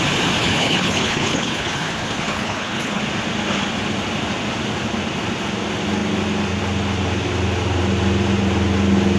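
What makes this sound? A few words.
diesel engine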